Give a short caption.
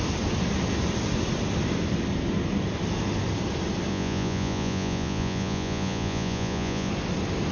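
Overhead grab crane hoisting a clamshell grab bucket, a loud, steady mechanical running noise, with water streaming off the grab.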